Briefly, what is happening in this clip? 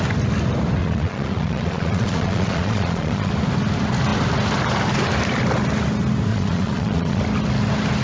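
Inboard diesel engine of a wooden fishing trawler running steadily, a low even hum.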